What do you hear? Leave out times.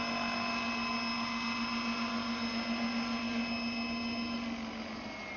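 Radio-controlled scale Hughes 500E helicopter hovering low and landing, its motor and rotor running at a steady pitch with a pulsing rotor beat.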